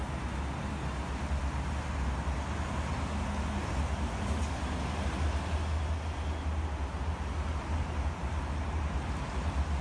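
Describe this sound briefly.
Steady noise of heavy multi-lane highway traffic passing below: trucks, buses and cars running together as one continuous rumble with a deep low end.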